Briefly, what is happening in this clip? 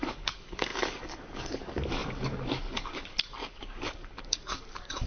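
Close-miked mouth sounds of biting and chewing sauce-coated enoki mushrooms, a dense run of quick wet clicks, smacks and crackles.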